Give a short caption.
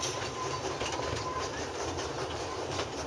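Steam train's passenger car running along the track, heard from an open car: a steady rumble and rattle.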